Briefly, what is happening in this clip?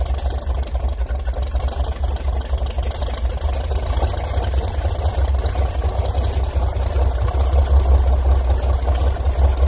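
Rolls-Royce Phantom III 7.3-litre overhead-valve V12 engine just after starting.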